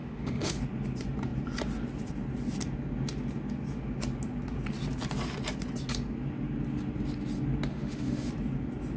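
Pokémon trading cards and plastic card sleeves handled by hand: scattered light clicks and rustles of card stock and sleeve plastic, over a steady low hum.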